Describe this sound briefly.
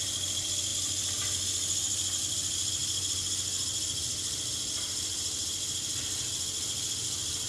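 Snack-pellet production line running: steady machinery noise with a continuous high-pitched whine over a low hum.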